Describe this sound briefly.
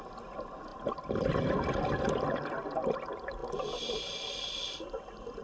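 Scuba diver breathing through a regulator underwater.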